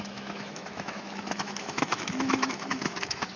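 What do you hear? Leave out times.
Connemara mare's hooves cantering on a gravel arena surface.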